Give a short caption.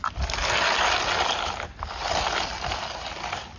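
Plastic toy front loader pushed by hand over gritty, stony dirt, crunching and scraping on the grit.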